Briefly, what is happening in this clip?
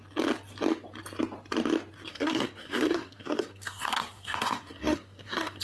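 Hard ice being bitten and chewed: a quieter opening.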